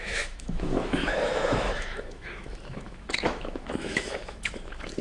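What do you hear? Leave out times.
A person eating instant noodles: chewing and mouth sounds.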